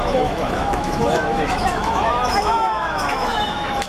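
Several voices of players and spectators shouting and calling out over one another during a five-a-side football attack, with a few sharp thuds of the ball being struck on the hard court.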